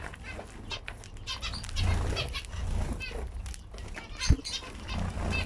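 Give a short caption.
A flock of zebra finches calling with many short, repeated chirps while feeding on seed.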